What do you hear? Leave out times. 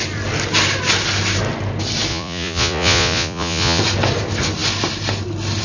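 Thin plastic freezer bags filled with tomato pulp rustling and crinkling as they are handled and pressed into a plastic container, over a low steady hum.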